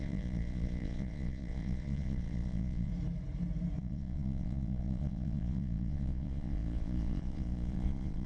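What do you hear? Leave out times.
Small-block Chevrolet 350 V8 crate engine idling steadily through a Flowmaster exhaust with side-exit pipes, a loud, even idle with no revving.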